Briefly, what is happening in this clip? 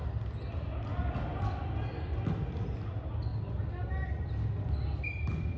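Indoor volleyball rally sounds in a large, echoing gym: sharp slaps of the ball being hit and bouncing on the hardwood floor, scattered among players' voices, over a steady low rumble.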